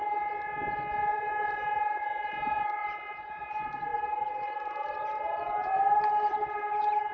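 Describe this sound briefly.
Several civil defense sirens sounding together on a monthly test.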